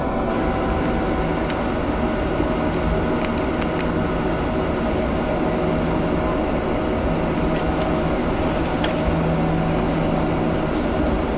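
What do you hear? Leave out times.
Cabin noise of a Boeing 737-700 taxiing after landing: the steady hum of its CFM56-7B jet engines at idle, with a few held tones and a handful of faint ticks.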